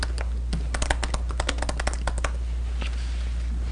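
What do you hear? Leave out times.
Computer keyboard typing.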